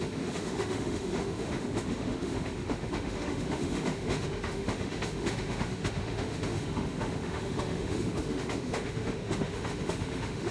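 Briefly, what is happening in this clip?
Pakistan Railways Green Line Express passenger coach running on the track, heard from an open doorway: a steady loud rumble of wheels and carriage, with the clickety-clack and clicks of the wheels on the rails.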